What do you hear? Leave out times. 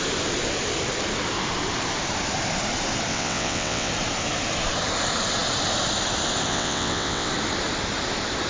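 Steady rush of Hooker Falls, a wide, low waterfall pouring into the pool below.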